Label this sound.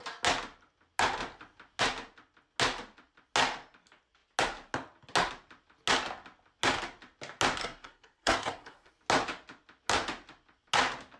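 hammer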